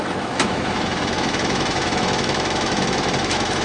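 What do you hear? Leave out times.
Rally car engine heard from inside the cabin, holding steady revs.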